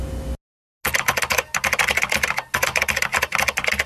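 Computer keyboard typing: a fast, dense run of key clicks that starts about a second in and breaks off briefly in the middle before carrying on.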